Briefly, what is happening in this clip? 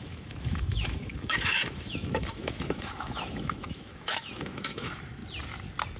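Beef fry being stirred in a cooking pan, the utensil scraping and knocking against the pan in irregular strokes over a light sizzle.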